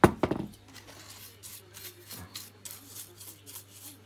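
A few sharp knocks at the start, then quick scratchy strokes of a bristle brush scrubbing a printed circuit board, cleaning off flux and cleaner residue around a freshly soldered joint.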